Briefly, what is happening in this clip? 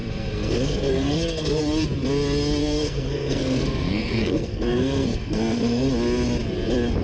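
Yamaha YZ125X's 125 cc two-stroke single-cylinder engine under way, its pitch climbing and falling again and again as the throttle is opened and closed.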